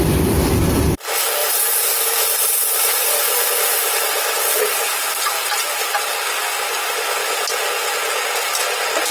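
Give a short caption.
Hot oil sizzling and crackling steadily around slices of tempe frying in an aluminium wok.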